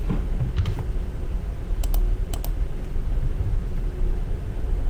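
A handful of faint, isolated computer keyboard and mouse clicks, spaced irregularly, as code is entered in the editor.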